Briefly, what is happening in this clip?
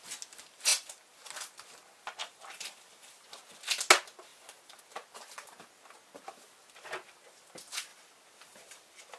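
Duct tape being pulled off the roll, torn and pressed into place: irregular sharp crackling snaps and clicks, some coming in quick runs.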